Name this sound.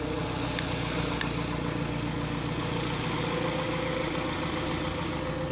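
engine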